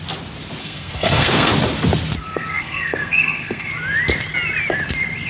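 A door swings shut with a loud rush about a second in. Then a woman's heeled footsteps click on paving, about one step a second, while a bird chirps in short gliding calls in the background.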